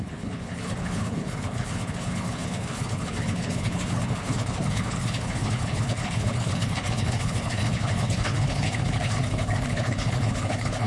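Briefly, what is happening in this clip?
A 1940 Plymouth coupe's 318 cubic-inch Mopar small-block V8, fitted with a Lunati Voodoo cam and an Edelbrock four-barrel carburetor, running steadily at idle through its exhaust.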